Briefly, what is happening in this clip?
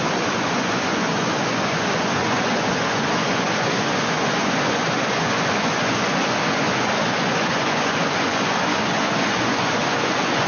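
Rainwater running fast down a normally dry rambla (Mediterranean gully) after heavy rain, rushing and splashing over stones in a steady, dense rush.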